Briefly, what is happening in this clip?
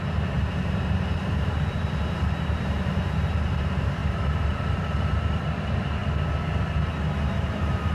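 Liebherr 984 Litronic shovel excavator digging: its big diesel engine and hydraulics run steadily under load, a low drone with a steady high whine over it.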